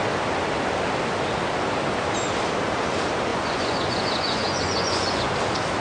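Steady rushing noise of Vernal Fall's water pouring down the granite cliff. A small bird gives a quick series of high chirps about three and a half to five and a half seconds in.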